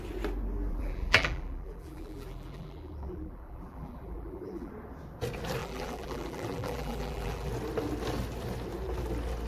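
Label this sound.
water pouring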